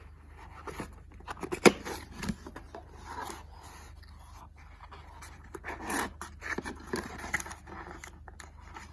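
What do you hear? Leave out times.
Cardboard packaging being handled and opened: the flaps of a printed card box and an inner cardboard tray scraping, rubbing and tearing. Irregular sharp clicks and taps are scattered through.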